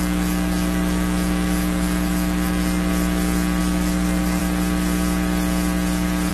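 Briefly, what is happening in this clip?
Steady electrical mains hum with a light hiss, the same throughout with no events in it: the background noise of a silent archival film transfer. The pictured troops and gun make no sound.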